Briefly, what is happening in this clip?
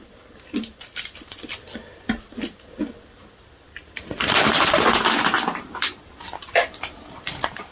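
Clear plastic cover film on a diamond-painting canvas crinkling as it is lifted and handled, with scattered small clicks and scrapes of metal tweezers picking at the sticky canvas.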